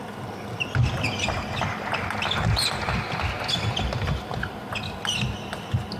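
Table tennis doubles rally: the ball clicking quickly off rackets and table, with players' footfalls and shoes squeaking on the court floor. It opens with a sharp knock about half a second in.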